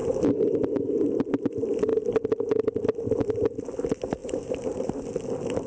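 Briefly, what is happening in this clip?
Underwater noise picked up through a camera's waterproof housing: a steady low drone with many scattered clicks and crackles.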